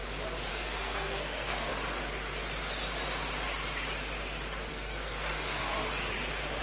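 Several electric radio-controlled touring cars racing, their electric motors giving high whines that rise and fall several times as the cars accelerate and brake through the corners, over a steady wash of hall noise and a constant low hum.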